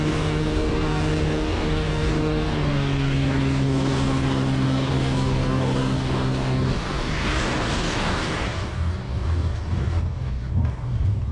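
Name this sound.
boat engine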